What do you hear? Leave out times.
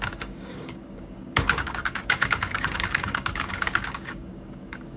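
Typing on a computer keyboard: short bursts of keystrokes.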